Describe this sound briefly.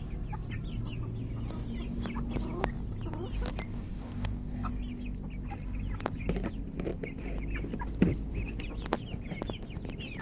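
Flock of Rhode Island Red hens clucking while they feed, with many short calls overlapping.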